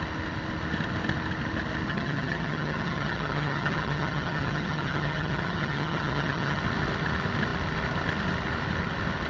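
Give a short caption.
Flex-wing microlight trike's engine and propeller running steadily in flight.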